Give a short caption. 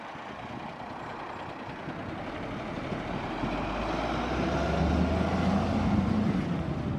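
1990s Leyland DAF flatbed truck's diesel engine pulling away and accelerating past.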